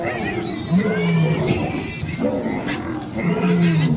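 Animal cries from a leopard grappling with a warthog: a string of harsh, drawn-out calls, each lasting up to about a second, some held steady and some bending in pitch.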